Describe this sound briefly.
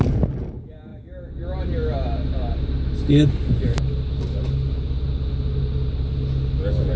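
Off-road vehicle's engine running steadily while rock crawling.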